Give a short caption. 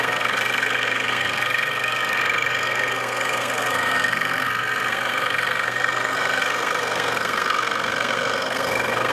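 Makita scroll saw running steadily at constant speed, its reciprocating blade cutting through a plywood cut-out as the piece is fed by hand.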